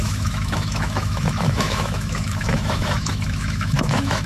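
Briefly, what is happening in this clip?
Kitchen knife cutting through liver onto a wooden board.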